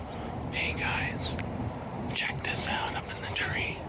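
A person whispering three short soft phrases over a steady low background rumble.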